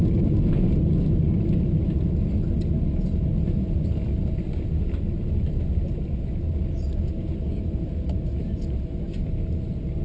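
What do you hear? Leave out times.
Boeing 777-200ER landing rollout heard from the cabin.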